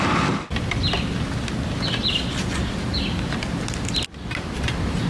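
A heat gun blowing steadily, cut off abruptly under a second in. Then faint outdoor quiet with several short high bird chirps and a few light clicks.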